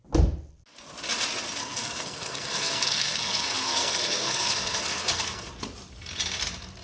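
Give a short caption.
Car jacking and wheel removal: a hydraulic floor jack's handle is pumped in a run of strokes, among clanks, clicks and ratchet-like sounds of hand tools.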